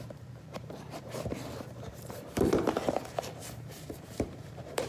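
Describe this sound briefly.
Crinkling and rustling of packaging with scattered clicks as a small earring box is opened by hand.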